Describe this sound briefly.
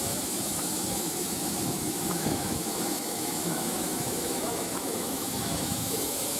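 A steady hiss of steam from the standing LNER B1 steam locomotive no. 61306 Mayflower, with indistinct voices in the background.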